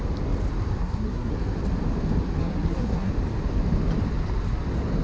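Steady wind noise buffeting the microphone, a constant low rumble without breaks.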